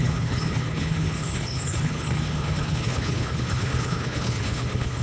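Rusi Mojo 200 motorcycle engine idling steadily.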